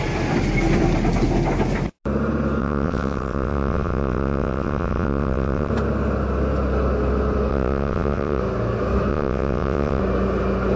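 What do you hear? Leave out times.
Valtra T-Series tractor's diesel engine running steadily.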